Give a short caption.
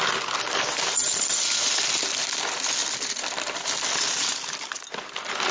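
Cornflakes poured into a bowl.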